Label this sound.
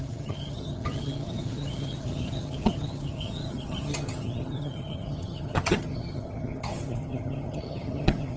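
grill tongs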